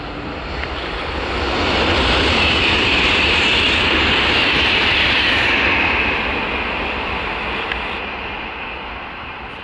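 Italo high-speed train passing at speed: a rushing noise of air and wheels on rail that swells about a second in, holds loud for several seconds, then fades as the train moves away.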